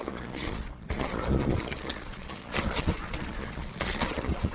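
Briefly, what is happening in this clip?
YT Capra full-suspension mountain bike riding down a rough forest dirt trail: the tyres run over dirt and roots and the bike rattles and knocks irregularly over the bumps, with wind buffeting the microphone.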